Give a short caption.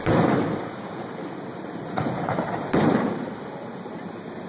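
Aerial firework shells bursting.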